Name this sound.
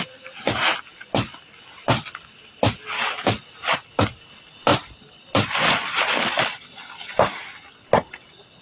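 crickets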